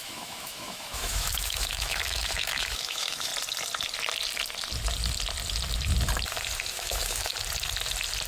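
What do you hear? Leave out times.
Food frying in hot oil in a pan over a wood fire.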